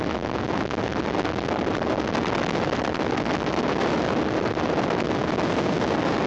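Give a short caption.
Motorboat under way, its steady running noise mixed with heavy wind buffeting the microphone.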